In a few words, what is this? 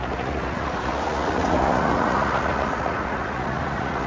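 siren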